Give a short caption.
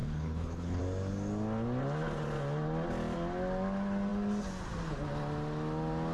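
Tuned Volkswagen Mk7 GTI's turbocharged 2.0-litre four-cylinder, fitted with an IS38 turbo and an aftermarket exhaust, accelerating hard through the gears of its six-speed manual, heard from inside the cabin.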